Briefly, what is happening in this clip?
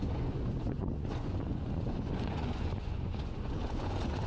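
Wind buffeting the camera microphone and knobby tyres rolling over packed dirt as a Mondraker Foxy full-suspension mountain bike is ridden fast down a trail, with occasional knocks from the bike over bumps.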